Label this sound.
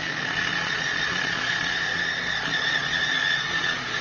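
reciprocating saw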